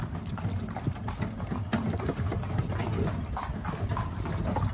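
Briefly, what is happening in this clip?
A horse's hooves clip-clopping steadily on stone paving as it pulls a metal carriage.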